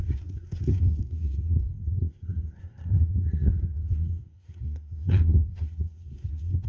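Uneven low rumbling of wind and handling noise on a phone's microphone as it is carried through leafy bushes, with leaves brushing it. Two sharp snaps come near the end, about two seconds apart.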